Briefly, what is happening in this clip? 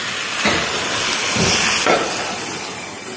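A potato omelette being turned in a frying pan: it sizzles in the hot oil as it slides from a plate back into the pan, with knocks and clatter of the pan and plate against the gas hob.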